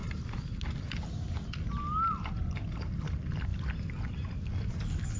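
Puppy whining: two short whimpers that rise and fall in pitch, one at the start and one about two seconds in.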